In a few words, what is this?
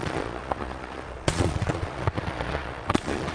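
fireworks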